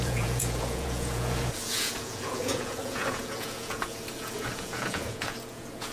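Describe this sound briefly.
Burger-stall food-prep sounds.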